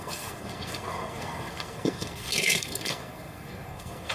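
Metal clinks and a short clatter as raw shrimp are tipped from a stainless steel bowl into a metal cooking pot, with a few sharp knocks of bowl against pot; the loudest clatter comes a little past the middle.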